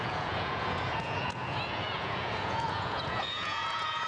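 Din of a busy indoor volleyball tournament hall: steady crowd chatter and shouted calls, with sharp volleyball impacts among them, the clearest about one and a half seconds in.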